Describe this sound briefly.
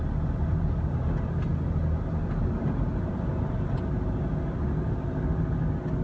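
Road traffic and engine rumble heard from inside a car moving slowly in congested traffic.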